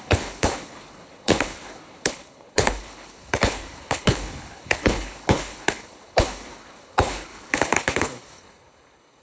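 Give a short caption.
BDH Elemental 49-shot 500g fireworks cake firing: a long string of sharp bangs as the shots launch and break, each with a short echoing tail. The bangs come in quick runs broken by three short pauses.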